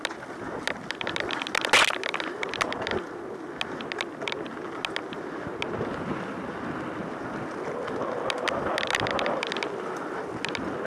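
Mountain bike riding down a dirt trail: tyres rolling on loose ground, with the bike clattering and knocking sharply over bumps and roots. The loudest clatter comes about one and a half seconds in, and another run of rattles near ten seconds.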